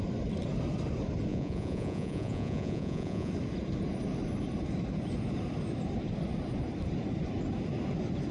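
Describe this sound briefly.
Steady low rumble of ocean surf breaking on the beach, even and unbroken.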